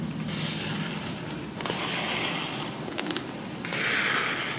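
Sewing thread drawn through cotton fabric by hand: three faint swishing pulls of about a second each, with small clicks in between.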